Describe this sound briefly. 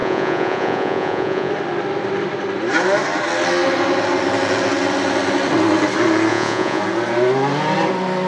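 Formula 1 Renault RS18's 1.6-litre turbocharged V6 hybrid engine accelerating hard: the pitch climbs and drops back several times as it changes up through the gears.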